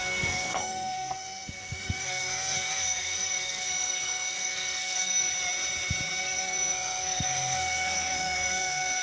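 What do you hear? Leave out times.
Handheld power tool spinning a rotary brush against an oily engine valve cover, a steady high motor whine as it scrubs off baked-on oil sludge.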